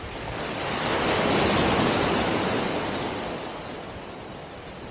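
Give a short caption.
Ocean surf at the water's edge.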